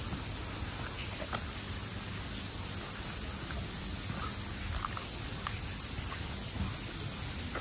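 Soft, irregular footsteps of someone walking, a few faint ticks scattered through, over a steady outdoor background of low rumble and high hiss.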